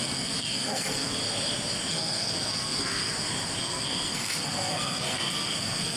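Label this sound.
cricket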